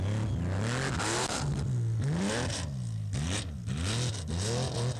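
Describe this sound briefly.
Rally car engine revving up and down over and over, its pitch climbing and dropping as the driver works the throttle to hold the car sideways on snow.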